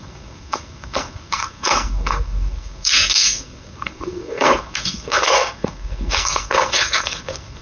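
Small cardboard box being slit with a knife and its flaps pulled open by hand: faint scraping, tearing and rustling of paperboard with scattered light clicks, the loudest scrape about three seconds in.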